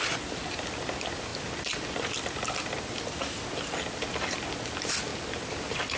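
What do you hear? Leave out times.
Close mouth sounds of chewing a fried chicken tender in toast: soft chewing with a few sharp crunches.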